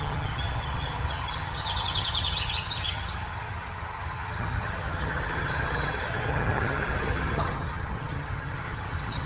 all the mornings of the ... - may 3 2013 fri
Maribor, Slovenia